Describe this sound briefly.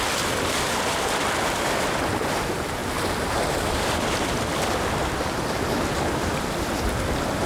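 Waves and choppy surf with wind buffeting the microphone.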